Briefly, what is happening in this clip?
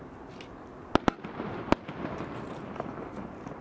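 Fireworks going off.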